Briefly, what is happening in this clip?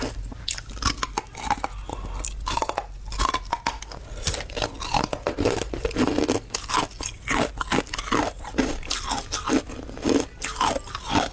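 Carbonated ice being bitten and chewed close to a microphone: a dense, unbroken run of sharp crunches and crackles.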